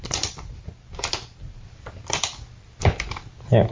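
Ratcheting screwdriver clicking in short bursts about once a second as a screw is turned in by hand.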